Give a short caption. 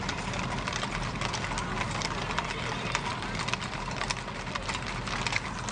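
Hooves of many horses clip-clopping on a paved street at a walk, the clops overlapping irregularly, over a steady low hum.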